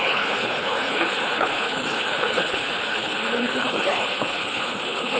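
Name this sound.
blower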